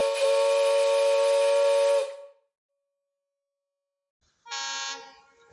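Train horn sounding twice: a loud, steady two-tone blast of about two seconds, then after a pause of about two seconds a shorter, quieter blast that fades away.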